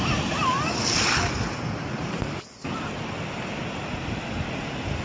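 Floodwater rushing through a village street: a steady roar of torrential water, mixed with wind buffeting the phone's microphone. The sound cuts out briefly about two and a half seconds in.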